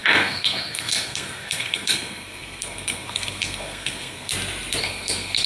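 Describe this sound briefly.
Mustard seeds popping and spluttering in hot oil in a frying pan.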